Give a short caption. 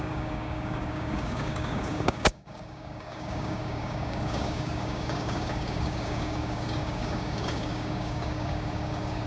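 Cummins 6BT diesel engine of a Dennis Dart SPD bus pulling hard in fourth gear on kickdown, a steady drone heard from inside the saloon along with road noise.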